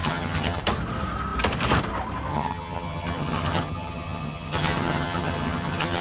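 A front-loading garbage truck running while its hydraulic can-grabbing arm picks up a wheeled plastic bin, lifts it and tips it into the front container, with repeated clanks and bangs over the steady engine rumble.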